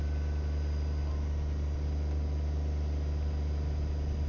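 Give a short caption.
Kubota BX25 subcompact tractor's three-cylinder diesel engine running steadily while its backhoe digs, with a few faint ticks.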